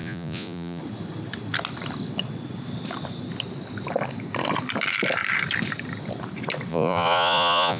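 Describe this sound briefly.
Insects chirping steadily in the woods.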